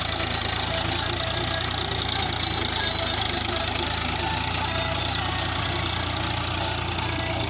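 Swaraj 735 FE tractor's three-cylinder diesel engine running steadily under load as it pulls a reversible plough through the soil.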